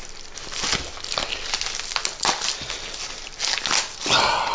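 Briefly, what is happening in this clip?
Packing tape being sliced and torn open with a folding knife: irregular crackles and snaps of the tape and wrapping.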